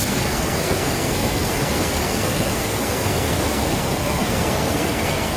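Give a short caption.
Waterfall and rapids: water pouring over rock ledges and rushing through a rocky stream, a steady, even rush.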